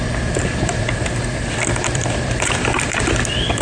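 Handling of sticky tape and a foil-wrapped cardboard cereal box: a few scattered light clicks and crinkles, the sharpest near the end.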